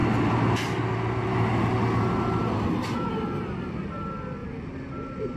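A reversing alarm on road-construction machinery beeping about once a second, over the steady running of the asphalt paver and feeder engines, which fade gradually.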